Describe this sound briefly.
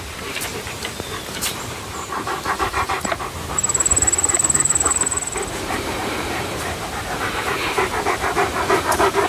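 Dog panting in quick, even breaths, in two spells.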